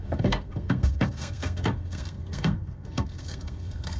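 Hose fittings knocking and clicking as they are pushed and seated onto the water ports in a boat's side: several separate sharp knocks over a steady low rumble.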